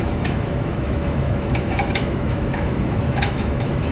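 Irregular light clicks and ticks of a screwdriver working on the screws and metal-and-plastic parts of a photocopier's registration transport assembly, about eight in all, with a cluster around two seconds in and again after three seconds.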